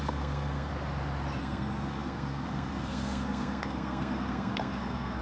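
A steady low engine hum that shifts slightly in pitch partway through, with two faint clicks about a second apart near the end.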